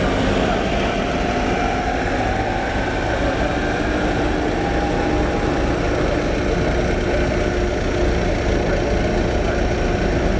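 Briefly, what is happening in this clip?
Engines of forklifts and the ship's crane machinery idling steadily.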